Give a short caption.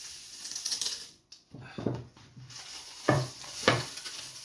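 Old glued emery paper being peeled off a metal grinding disc.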